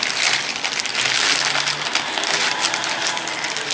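Clear plastic packaging bag crinkling and rustling continuously as a bag is pulled out of it by hand.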